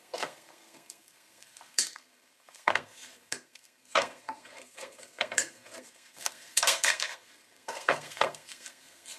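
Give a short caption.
Old rusty Unior 200 steel pincers and their wire hanger being handled, lifted out of an electrolysis rust-removal bath and set down on a plastic tray.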